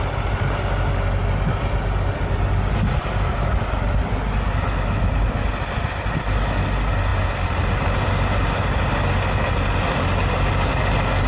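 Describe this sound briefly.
Diesel engine of a small crawler bulldozer running steadily under load as it pushes soil.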